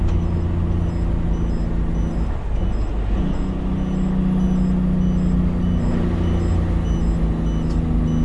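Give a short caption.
Kenworth prime mover's diesel engine, heard from inside the cab, pulling a loaded road train up through the gears. The engine note climbs.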